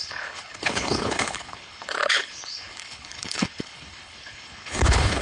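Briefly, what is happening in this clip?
Parakeets giving scattered short, high chirps.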